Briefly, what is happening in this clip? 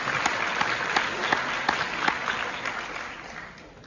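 Audience applause.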